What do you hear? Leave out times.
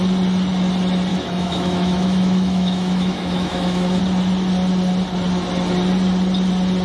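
A large crankshaft lathe running with a loud steady hum.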